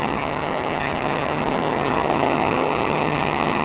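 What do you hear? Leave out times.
Miniature ride-on passenger trains running along the track with a continuous rattling rumble of wheels on rail.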